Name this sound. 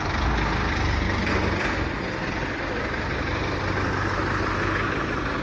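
tractor engine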